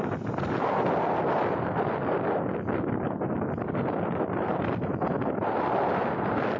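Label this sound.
sea waves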